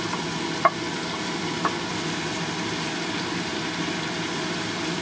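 Vegetables sizzling in a hot pan as carrots and green beans are scraped in from a plate and stirred with a wooden spoon, with two sharp knocks of the spoon about one and two seconds in. A steady low hum runs underneath.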